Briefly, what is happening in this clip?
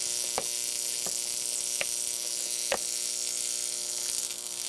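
High-voltage arc from a 12,000-volt neon sign transformer buzzing with a mains hum and hiss.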